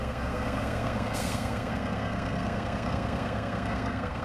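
Peterbilt 379 truck's diesel engine idling steadily, with a short burst of air hiss about a second in.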